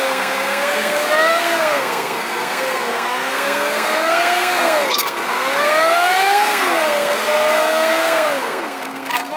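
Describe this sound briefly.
Car engine heard from inside the cabin, its audio sped up so that it sounds like a Formula 1 car, a high whine. The pitch climbs and drops again and again.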